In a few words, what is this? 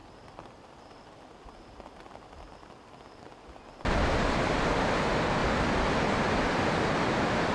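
river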